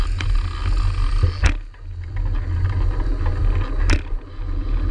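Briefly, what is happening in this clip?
Wind buffeting a moving camera's microphone as it follows a 33cc pocket bike, with the bike's small engine running underneath.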